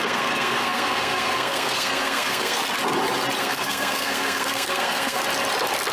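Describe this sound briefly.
Hydraulic firewood splitter running with a steady mechanical hum from its drive, with a few knocks and cracks as the ram forces log rounds through the splitting grid.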